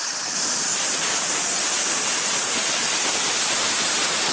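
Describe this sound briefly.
Rolls-Royce RB211 turbofan on a Boeing 757 running on the ground, heard up close with its cowls open: a loud, steady rush of noise.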